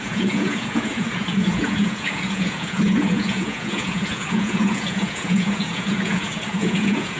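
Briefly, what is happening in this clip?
Water gushing steadily in a large fish tank, with an uneven low gurgling that pulses on and off.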